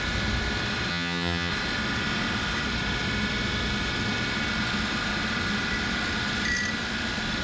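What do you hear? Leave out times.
A steady machine drone, with a constant high whine layered over a low rumble and no change in pitch or level.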